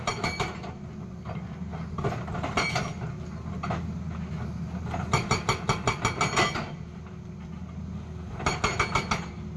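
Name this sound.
hydraulic breaker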